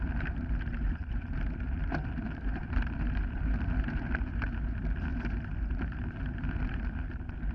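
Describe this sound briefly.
Mountain bike riding fast down a gravel forest trail: a steady rumble and rattle of tyres and bike over the stony surface, with wind on the microphone.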